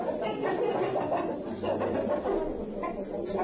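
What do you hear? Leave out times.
Aseel chickens clucking and calling, with a rooster crowing.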